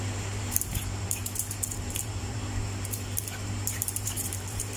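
Scattered runs of light, sharp clicks from a small poodle-type dog's claws on a tiled floor, starting about half a second in, over a steady low hum.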